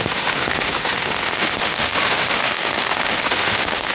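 Steady rain falling, an even hiss with scattered sharper ticks.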